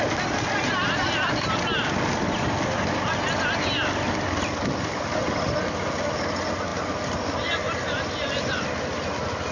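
Many motorcycle engines running together as a crowd of riders escorts a bullock racing cart, with men's shouts and calls over them.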